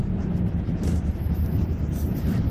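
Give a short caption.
City bus running: a steady low rumble of engine and road noise, heard from inside the bus.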